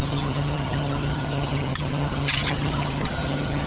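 Boat motor idling as a steady low rumble, with water trickling and a few light clicks.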